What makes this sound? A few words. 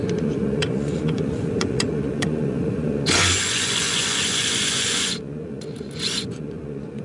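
power tool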